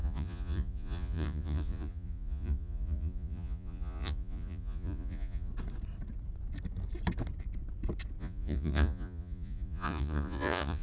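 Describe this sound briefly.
Scattered small metallic clicks and taps of tweezers and a soldering iron against a circuit board as a 2030 audio amplifier IC is desoldered and pried out, over a low steady hum.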